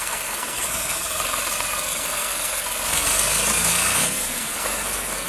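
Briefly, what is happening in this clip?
Farmtrac 60 tractor's three-cylinder diesel engine running under load as its front dozer blade pushes soil.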